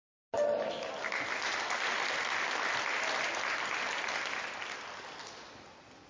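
Applause: many hands clapping, starting suddenly about half a second in and dying away near the end.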